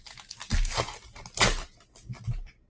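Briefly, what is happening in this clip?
Cardboard blaster box of trading cards being torn open and its wrapped card packs ripped and crinkled, in irregular bursts of tearing and crackling with quieter handling between.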